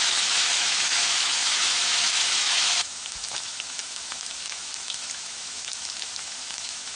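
Chopped bacon frying in a skillet: a loud, even sizzle that cuts off about two and a half seconds in, giving way to a quieter sizzle with many small crackling pops as the bacon bubbles in its rendered fat and turns crisp.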